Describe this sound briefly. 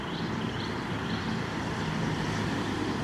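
Steady hum of engines idling.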